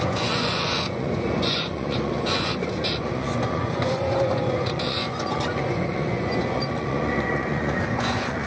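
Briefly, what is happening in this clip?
John Deere 8530 tractor's six-cylinder diesel running steadily, heard from inside the cab while driving, with irregular rattles and knocks throughout.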